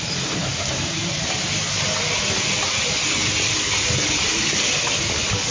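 Running water, a steady rushing hiss that grows a little louder through the middle and eases near the end.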